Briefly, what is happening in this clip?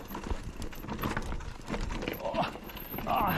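Electric mountain bike rattling and clattering over a rough, stony dirt descent.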